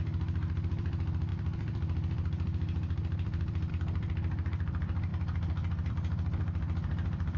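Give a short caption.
Small wooden boat's engine running steadily under way, a loud, even drone.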